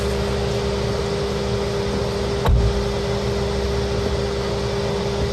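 A steady mechanical hum with a low rumble, and one heavy thump a little under three seconds in.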